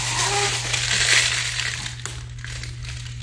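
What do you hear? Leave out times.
Crinkling and rustling of the plastic and paper wrapping of a toy mystery egg being handled and torn, with a few sharp clicks of the plastic pieces.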